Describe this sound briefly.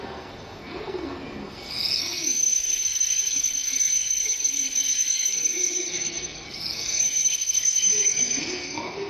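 E7 series Shinkansen train coming to a stop.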